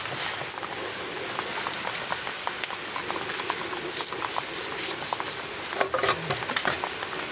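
Steady hiss with scattered light clicks and clinks of metal suspension parts being handled, a little busier about five and a half seconds in.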